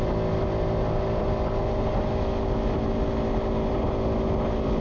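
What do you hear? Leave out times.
Yamaha XSR125's single-cylinder four-stroke engine running at a steady cruising speed, with wind and road rumble underneath.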